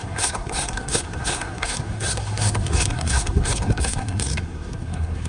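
Socket ratchet clicking steadily, about four clicks a second, as a loosened engine-mount nut is run off its stud; the clicking stops about four seconds in.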